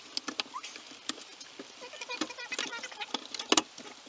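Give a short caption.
Hard plastic halves of a VW Golf Mk2 heater box clicking and knocking together as the upper housing is fitted onto the lower half, with many small sharp taps.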